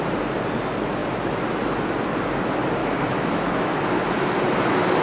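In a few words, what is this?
noise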